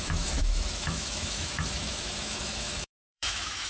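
Wooden spatula stirring shrimp and vegetables in a granite-coated frying pan: a few light knocks over a faint steady hiss. The sound drops out for a moment about three seconds in.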